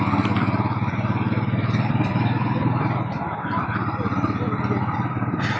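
Royal Enfield Classic 350's single-cylinder engine running at a steady cruise, with wind noise on the microphone. The engine eases off briefly a little past halfway, then picks up again.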